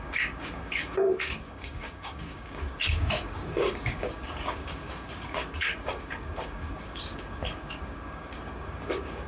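Close-miked eating sounds: chewing and wet mouth smacks, with light clicks and rustles of rice and crispy topping being mixed in the bowl by spoon and fingers. Scattered short smacks and clicks, the sharpest about a second in and again about five and a half seconds in.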